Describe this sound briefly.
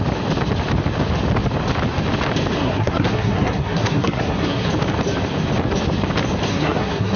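Passenger train running steadily along the line, heard from the side of the carriage: a continuous rumble of wheels on rails with fine clatter, and wind buffeting the microphone.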